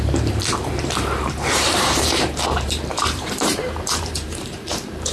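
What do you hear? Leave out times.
A person chewing mouthfuls of rice and chicken curry eaten by hand, with many short mouth clicks and smacks.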